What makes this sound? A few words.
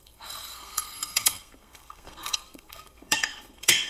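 cutlery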